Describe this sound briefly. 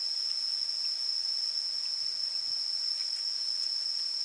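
A steady, high-pitched insect drone that never breaks, with a few faint clicks scattered through it.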